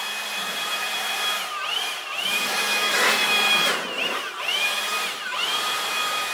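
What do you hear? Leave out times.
Leaf blower blowing dust off walls: a steady motor whine over rushing air.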